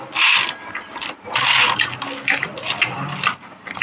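Eating rice and meat curry by hand: fingers mixing and squishing the wet food on the plate, and chewing, in a few short separate bursts.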